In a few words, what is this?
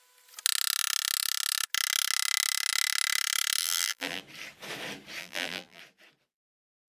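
scraping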